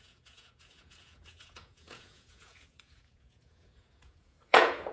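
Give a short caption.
Socket ratchet clicking in quick runs as the fuel pump mounting bolts are loosened, with a sharp metal clank.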